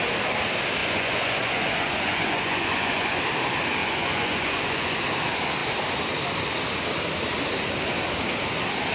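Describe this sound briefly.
Tall waterfall, water crashing steadily into its plunge pool as an even, unbroken rush.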